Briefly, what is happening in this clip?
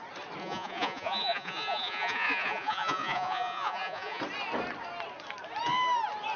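Several voices shouting across an outdoor football field, overlapping and coming and going, as players call out before the snap.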